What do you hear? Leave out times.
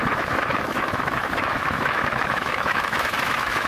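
Steady road and wind noise of a car driving on a wet road, heard from inside the car, with wind buffeting the phone's microphone.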